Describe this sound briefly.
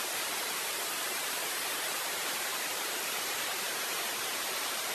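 Dry-ice blasting nozzle running continuously with a loud, steady hiss as it blasts dirt off the chain and spindle carriers of an auto paint-line conveyor.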